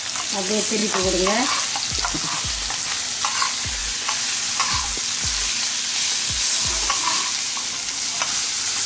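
Small spice-coated fish shallow-frying on a flat iron tawa: a steady sizzle of hot oil, with a spatula scraping and tapping on the pan every half second or so as the fish are turned and moved.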